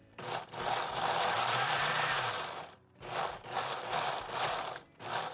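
Countertop blender pulsed on and off several times, its motor whirring in short runs as the blade chops chunks of tomato, fresh jalapeño and dried chiles. The blade is still catching the pieces before the mix turns smooth.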